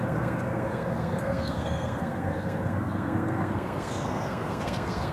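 Outdoor street ambience: a steady low rumble of traffic with a faint engine hum, and a few faint bird chirps.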